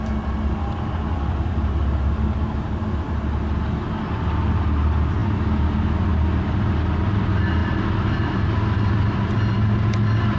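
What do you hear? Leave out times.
Diesel locomotives of an approaching BNSF coal train, led by a GE ES44C4, rumbling steadily and growing louder as the train draws near.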